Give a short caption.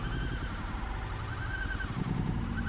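Emergency-vehicle siren sounding over a low engine and traffic rumble.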